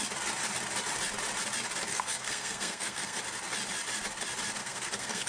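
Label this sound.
snow cone maker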